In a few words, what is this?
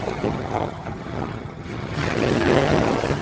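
ocean waves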